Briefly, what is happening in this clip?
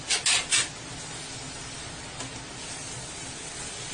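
Wooden spatula scraping and knocking against a kadhai as noodles are tossed and stir-fried.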